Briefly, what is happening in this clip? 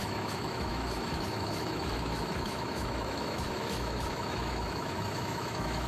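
Diesel engine of a Mercedes-Benz-chassis coach idling steadily, with an even low throb.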